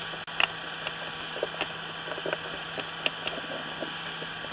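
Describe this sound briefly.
Kitchen knife cutting new potatoes and tapping against a cutting board.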